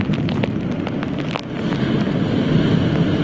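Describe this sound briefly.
Surf and wind at a rocky shoreline, a steady rushing noise with many small scattered ticks.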